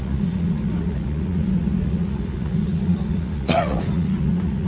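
Inside a tram standing at a stop: a steady low hum over a rumble, with one sharp click about three and a half seconds in.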